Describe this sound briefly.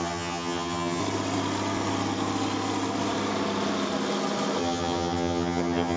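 Case Quadtrac tractor's diesel engine running steadily under heavy draught, pulling a deep-working tine cultivator and press through the soil.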